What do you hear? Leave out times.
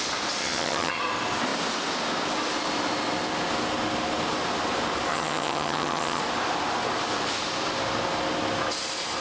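Two-wave W-beam guardrail roll forming machine running: a steady, loud mechanical din of the drive and the forming roller stations working galvanized steel sheet.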